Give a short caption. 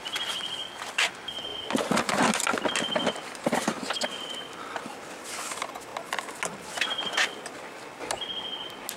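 Handling noise: rustles, knocks and clicks as the plastic toolbox case and wires are moved about.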